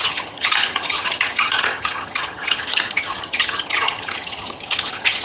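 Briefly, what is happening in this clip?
A Weimaraner puppy gnawing and chewing a raw chicken wing: a steady run of irregular wet crunches and sharp cracks.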